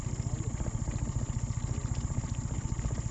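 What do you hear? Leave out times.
Jon boat's outboard motor running steadily, a fast low-pitched pulsing as it pushes the boat along.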